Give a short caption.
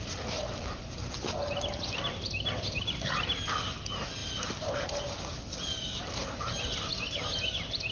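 Dogs romping and chasing each other on dirt and leaf litter, with many short paw scuffs and clicks.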